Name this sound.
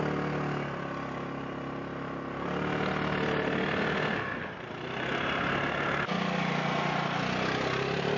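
scooter engine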